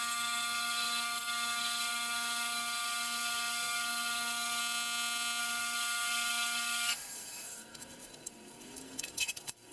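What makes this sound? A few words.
air rammer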